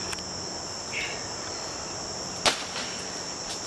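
Steady high-pitched chorus of jungle insects. A single sharp knock breaks in about two and a half seconds in.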